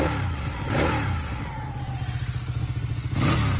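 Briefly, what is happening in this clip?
Ducati 1199 Panigale's Superquadro L-twin engine idling with an even beat.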